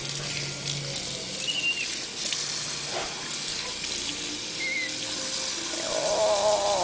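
Bathroom faucet running steadily, water splashing into the sink and over a small animal being washed. Two brief high squeaks about one and a half and four and a half seconds in, and a short wavering cry that falls in pitch near the end.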